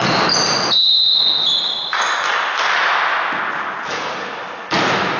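Basketball game sounds on a wooden indoor court: sneakers squeaking in short high-pitched squeals, the longest lasting about a second, and the ball bouncing in several separate thuds.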